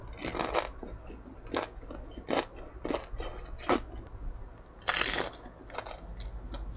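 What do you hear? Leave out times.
Bites into a battered, deep-fried chili pepper (gochu-twigim).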